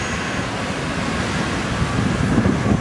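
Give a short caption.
Wind buffeting the microphone over the engine of a 4WD driving through soft beach sand, the rumble growing louder as the vehicle comes close.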